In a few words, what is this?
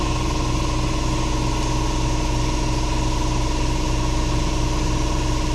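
van engine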